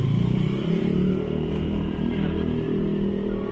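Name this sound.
vehicle engine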